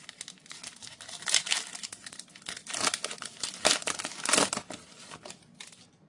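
Foil wrapper of a Marvel Platinum trading-card pack being torn open and crinkled by hand, with a run of sharp crackles that dies away after about five seconds as the cards are slid out.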